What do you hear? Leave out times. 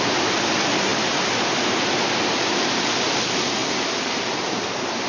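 Ocean surf washing among shoreline rocks: a steady rushing hiss that swells and eases slightly.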